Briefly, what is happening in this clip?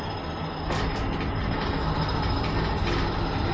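Cable car gondola in motion, heard from inside the cabin.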